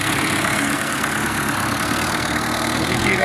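New Holland 640 tractor's diesel engine running steadily under load as it pulls a potato digger through the soil.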